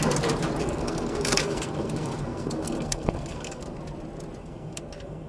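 Opel Ascona B rally car heard from inside the cabin, the engine coming off the throttle and the car slowing on gravel: the engine sound drops to a low hum and fades while loose stones tick and clatter against the underbody.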